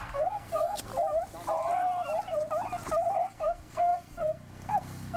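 Rabbit hounds in steady chase, giving short, sharp yelps about three times a second, with the voices sometimes overlapping.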